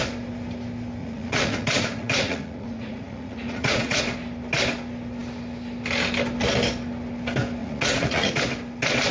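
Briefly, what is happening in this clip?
Typewriter keys striking in quick, uneven clusters with short pauses between them, over a steady low hum. The slow, halting pace comes from copying a faded original that is hard to read.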